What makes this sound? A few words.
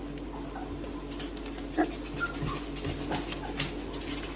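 puppy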